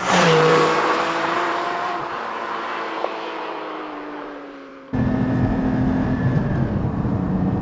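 Porsche 718 Cayman GT4's naturally aspirated 4.0-litre flat-six going past at speed with a sudden loud rush, its engine note then sinking slowly in pitch and fading as the car moves away. About four and a half seconds in, the sound switches to the same engine heard inside the cabin, running steadily with a low rumble.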